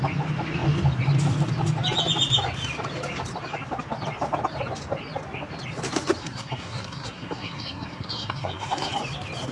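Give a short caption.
Chickens clucking, with light rustling of dry grass and soft taps as hen eggs are set one by one into a grass-lined cardboard nest box.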